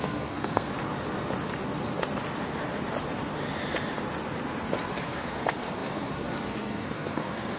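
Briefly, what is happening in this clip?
Insects chirping steadily in a high, evenly pulsing band over a steady outdoor background.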